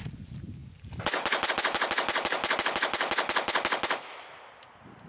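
9mm CZ Scorpion Evo Micro fired in one rapid string of about two dozen shots at roughly eight a second. The string starts a little under one and a half seconds in and stops abruptly about a second and a half before the end. A single sharp click comes right at the start.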